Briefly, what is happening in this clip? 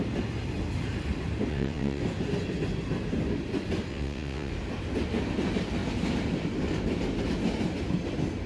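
Freight train of autorack and tank cars rolling past, a steady rumble with the clickety-clack of wheels over rail joints.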